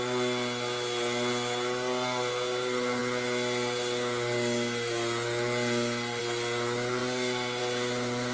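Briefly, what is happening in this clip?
DeWalt 20V XR brushless cordless random orbital sander running steadily with an even motor whine as it sands a wooden door frame.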